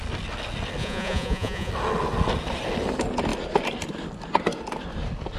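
Mountain bike ridden over rough trail: tyres and bike rattling with scattered sharp knocks and clicks, over a steady rumble of wind on the camera microphone.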